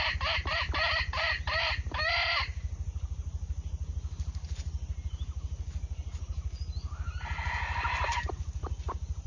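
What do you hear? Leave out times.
Chickens clucking.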